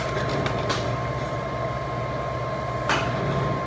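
Steady electrical hum from the repair bench with a thin, steady high-pitched whine over it, and a few faint clicks.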